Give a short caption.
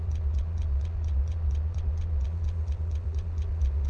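Inside the cab of a Tadano crane.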